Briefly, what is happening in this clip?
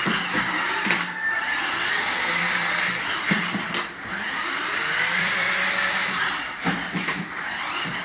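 Electric motor and gearbox of a child's battery-powered ride-on toy sport bike whirring steadily as it drives, with a few short knocks along the way.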